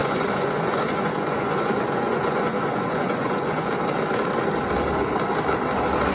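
Saturn V rocket's five F-1 first-stage engines running in flight: a steady, crackling rumble with no break.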